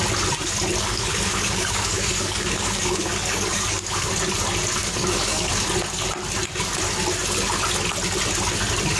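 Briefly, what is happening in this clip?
A steady rushing noise like running water. Over it, many small clicks and scrapes come from a plastic spoon working stiff bait dough in a stainless steel bowl.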